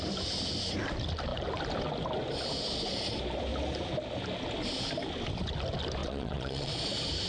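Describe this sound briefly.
Scuba regulator breathing heard underwater.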